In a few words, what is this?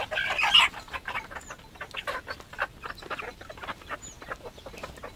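chicken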